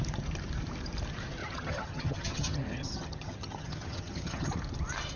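Water from a park drinking fountain running into a stainless steel dog bowl. A thin, steady, high-pitched whistle lasts about a second and a half, starting a little after three seconds in.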